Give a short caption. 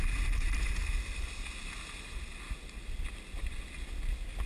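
Wind buffeting a body-worn camera's microphone as a skier glides downhill, a heavy rumble, with the hiss and scrape of skis on snow that swells and fades through the turns.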